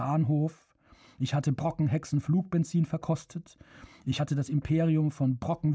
auf dem brocken
Produktion: Deutschlandradio Kultur/Norddeutscher Rundfunk 2009